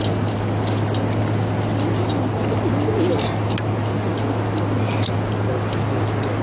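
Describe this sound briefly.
Pigeons cooing over a steady low background hum.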